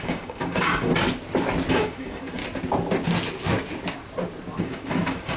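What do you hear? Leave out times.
A knife slicing through packing tape along the seam of a cardboard box, with scraping of the cardboard and a few sharp rips.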